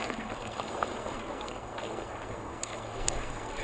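Creek water flowing and splashing around a wading angler, a steady rushing wash, with a louder stretch and a sharp click about three seconds in.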